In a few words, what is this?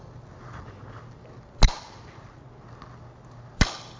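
wooden percussion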